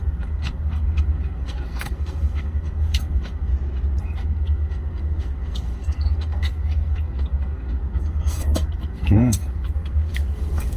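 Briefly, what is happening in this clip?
Close chewing and small clicks of wooden chopsticks against a stainless steel bowl, over the steady low hum of an idling truck engine heard inside the cab.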